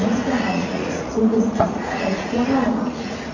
berlin südkreuz, elevators and escalators - escalator ground floor, train announcement